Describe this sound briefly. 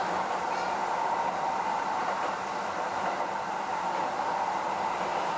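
Keikyu 1000 series electric train running, heard from inside the car: a steady rumble of wheels on rail with a traction-motor whine. The whine holds.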